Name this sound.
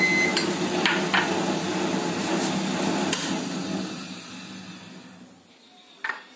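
glass bowl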